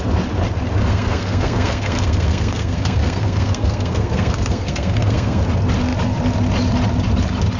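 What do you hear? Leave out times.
TU4 narrow-gauge diesel locomotive running under way, its diesel engine loud and steady as heard inside the cab, with frequent short knocks and rattles.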